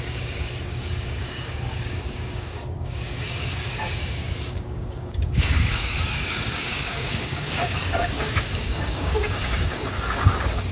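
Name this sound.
arc welding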